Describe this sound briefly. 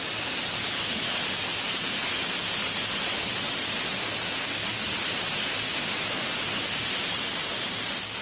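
High-pressure steam blowing from a steam locomotive's fractured brake steam pipe: a loud, steady hiss.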